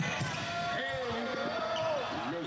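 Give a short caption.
Live gym game sound: many overlapping voices of players and spectators calling out and chatting, with a basketball bouncing on the court.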